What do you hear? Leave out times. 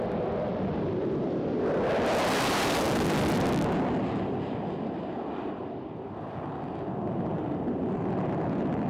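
F-16 fighter's single jet engine in afterburner, a loud roar as the jet lifts off and pulls up into a vertical climb.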